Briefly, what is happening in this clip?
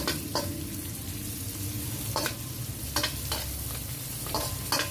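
Sliced sausage frying with minced onions and garlic in oil in a stainless steel wok: a steady sizzle while a spatula stirs and scrapes, clicking against the pan many times.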